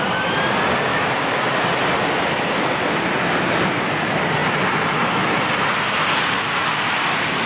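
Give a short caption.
Jet airliner engines running loud and steady.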